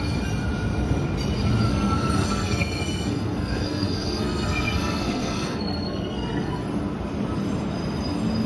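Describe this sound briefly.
MBTA Green Line light rail cars running through an underground station, their steel wheels squealing on the rails with several high-pitched tones that waver and shift over a steady rumble.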